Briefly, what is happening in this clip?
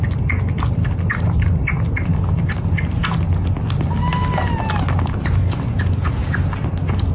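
Kitten suckling milk from a nursing bottle: faint, irregular wet clicks and smacks of its mouth on the nipple.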